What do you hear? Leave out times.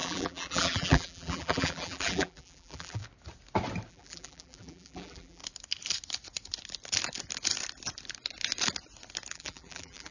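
Trading-card packaging being torn open and crinkled by hand, in repeated bouts with sharp clicks and rustles.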